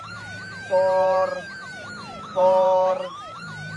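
An emergency-vehicle siren slowly rising and falling in pitch, with two loud, steady honks over it, the first about a second in and the second past the middle, each lasting about half a second.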